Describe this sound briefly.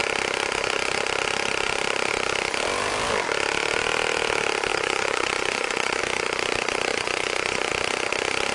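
Saito FA-65 four-stroke glow engine running steadily at high speed, about 13,000 rpm, swinging a 12x6 propeller on its first run after a rebuild.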